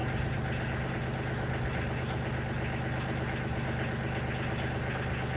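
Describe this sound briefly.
Kioti CK30 compact tractor's diesel engine idling steadily.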